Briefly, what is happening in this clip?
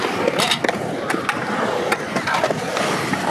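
Scooter and skateboard wheels rolling over concrete in a skatepark bowl, with frequent sharp clacks of decks and wheels hitting the concrete. Voices and a laugh are heard in the background.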